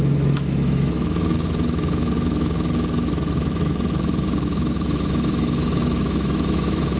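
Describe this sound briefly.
Carbureted 327-cubic-inch Chevy LS V8 with a hydraulic roller cam running on an engine dyno.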